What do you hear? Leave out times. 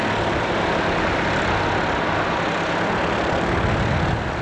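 Engine of an open-chassis homemade vehicle running steadily as it drives, under a dense rushing noise.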